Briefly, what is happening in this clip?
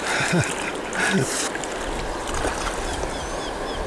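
Hooked crucian carp splashing at the water surface as it is played on light line.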